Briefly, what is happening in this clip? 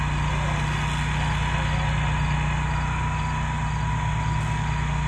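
Steady engine drone at a constant pitch and level, with a faint thin whine above it.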